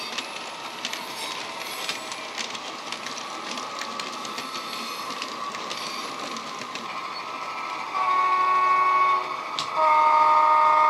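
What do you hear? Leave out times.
Dapol Class 68 model diesel's DCC sound (LokSound decoder with the JMC sound file, played through a pair of megabass speakers).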